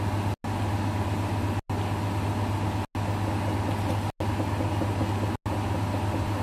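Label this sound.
hum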